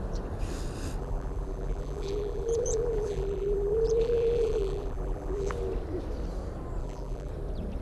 Unnamed Road, Louth, UK - grey seal soundscape ...
grey seal soundscape ... generally females and pups ... parabolic ... bird calls ... skylark ... starling ... pied wagtail ... pipit ... all sorts of background noise ...